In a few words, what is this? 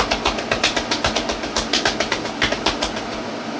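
tapping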